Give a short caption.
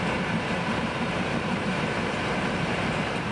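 Diesel locomotive's engine running steadily.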